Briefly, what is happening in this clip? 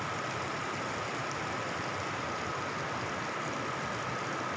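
Heavy tropical rain pouring down steadily, a dense even wash of noise, with a thin steady high tone running underneath.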